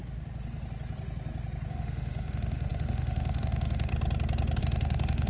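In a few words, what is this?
motorcycle exhaust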